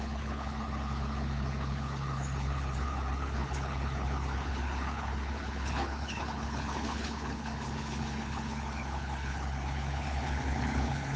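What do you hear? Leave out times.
Diesel engine of heavy earthmoving machinery running steadily, with a few sharp knocks and clanks.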